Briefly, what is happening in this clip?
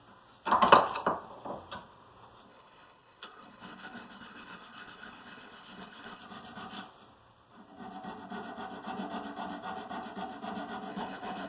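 Wood being worked by hand with a file, in runs of rapid rubbing strokes on a carved wooden piece held in a vise, with pauses between runs.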